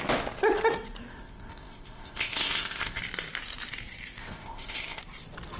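A bag of pork rinds crinkling and crunching as it is squeezed and the rinds are crushed inside, in two main bursts, the second starting a little over one and a half seconds in.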